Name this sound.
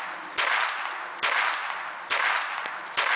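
pistol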